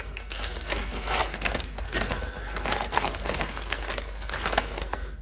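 Wrapping on a small advent-calendar package crinkling and rustling as it is opened by hand to get at a ball of wool. The rustling stops abruptly just before the end.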